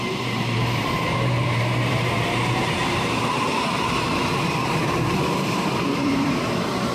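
Sydney Trains Waratah double-deck electric train moving past along the platform, its electric traction motors whining in a slowly rising pitch as it gathers speed, over a steady rumble of wheels and carriages.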